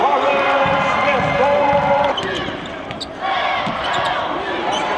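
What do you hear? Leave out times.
Live sound of a basketball game in play: the ball being dribbled and sneakers squeaking on the hardwood, over a steady din of voices from the crowd and the benches.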